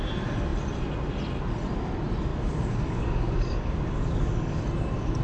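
Steady outdoor background noise with a low rumble, and a faint short high sound about three and a half seconds in.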